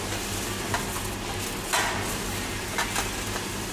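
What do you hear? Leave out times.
A few short clicks and crinkles as a foil-wrapped burrito, cut in half, is handled on a metal tray, over a steady hum of kitchen equipment.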